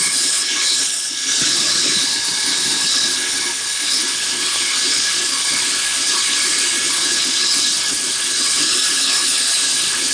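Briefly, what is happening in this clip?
Handheld angle grinder with a sanding disc running at a steady high whine, with a sanding hiss as the disc works the surface of a wooden vase spinning on a lathe. The sound dips briefly a few times.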